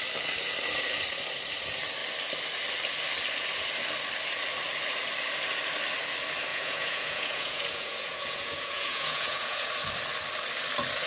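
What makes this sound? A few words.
frying food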